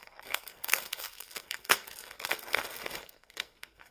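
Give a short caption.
Crinkling and rustling of packaging, with sharp clicks and snaps, as a small cardboard box of earrings is opened and the earrings unwrapped by hand.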